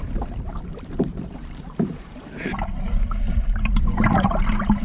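Sea water sloshing and splashing against a kayak's hull and the low-mounted camera's housing. The sound turns muffled a little over halfway through as the camera dips toward the surface, and the splashing grows louder near the end.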